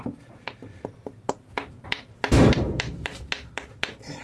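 A screwdriver used as a hammer repeatedly tapping a faucet's quarter-turn ceramic cartridge to knock its stuck stem out, giving irregular sharp taps about two to three a second. One louder, longer burst comes about halfway through.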